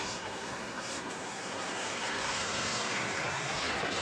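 Surf washing on a coarse sand and pebble beach, a steady rushing noise. A low steady hum joins about halfway through, and a short burst of crackling comes near the end.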